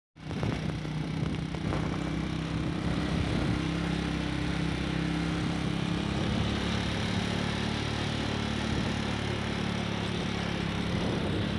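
Motocross motorcycle engine running at a steady, even pace while riding along a gravel road, with a broad rush of wind and road noise. The sound starts abruptly just under half a second in.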